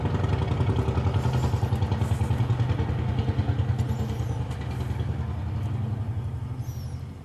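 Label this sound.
engine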